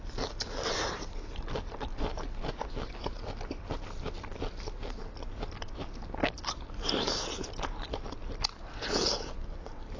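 Close-miked eating: a person biting and chewing crisp, chili-coated food, with steady small crunches and clicks. Three louder crunching bites come about half a second in, about three quarters of the way through, and near the end.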